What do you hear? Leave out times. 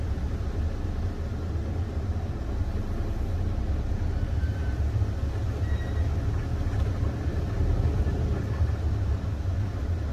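Diesel engine of a semi truck idling steadily, a low, even rumble.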